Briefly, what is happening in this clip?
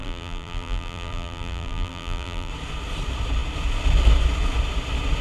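Wind buffeting the microphone of a camera on a moving motor scooter.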